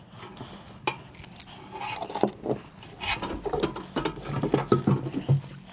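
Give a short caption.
Light, irregular clicks, taps and rattles of hand tools and an aluminium ladder being handled by a worker setting up a chalk line.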